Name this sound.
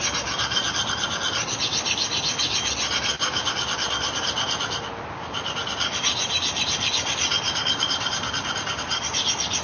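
knife sharpening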